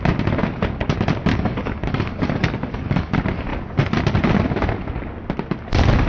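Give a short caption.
Finale barrage of aerial firework shells bursting in rapid, overlapping bangs.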